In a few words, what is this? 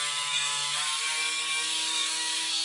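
cut-off tool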